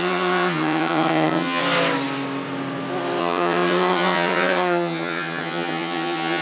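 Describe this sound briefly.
Two motorcycles riding past with their engines running.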